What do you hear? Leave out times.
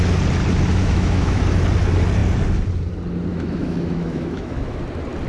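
Loud, steady rush of creek water spilling over a low dam and churning through rocky riffles, with a low rumble underneath.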